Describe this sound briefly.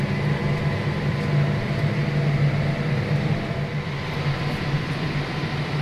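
Versatile DeltaTrack 570 tractor's engine running steadily under load, heard from inside the cab as it pulls a grain cart across the field.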